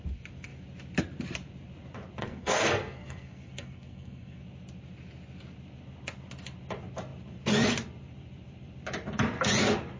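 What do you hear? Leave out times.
Cordless drill-driver with a nut-driver bit backing screws out of a furnace secondary heat exchanger's cover plate, in a string of short whirring bursts.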